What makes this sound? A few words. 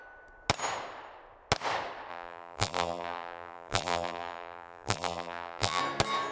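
pistol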